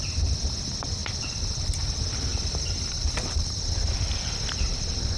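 Steady chorus of insects, a high pulsing trill, over a low rumble on the microphone, with a few faint clicks.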